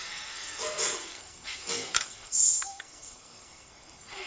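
Handheld electric drill boring a hole into a small wooden block, its high motor whine rising and falling in pitch as the load changes. It drops away about three seconds in and starts up again near the end.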